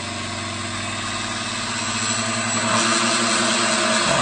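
Oster countertop blender running, churning a thick, creamy mix of cream cheese, sweetened condensed milk, sour cream and pineapple juice. The steady motor hum changes pitch about three seconds in and again near the end.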